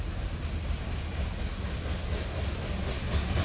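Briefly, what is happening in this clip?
Freight cars of a manifest train rolling past.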